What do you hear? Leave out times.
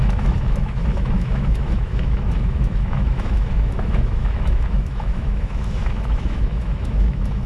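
Steady low rumble of travel noise, as heard on board a moving vehicle, with scattered clicks and knocks.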